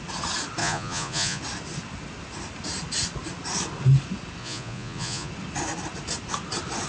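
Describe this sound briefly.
Black felt-tip marker drawn across sketchbook paper in many short, faint strokes as block letters are outlined in one continuous line.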